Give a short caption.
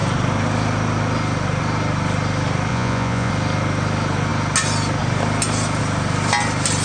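A metal spatula clinking and scraping against a flat steel griddle as slices of bread are turned and pressed.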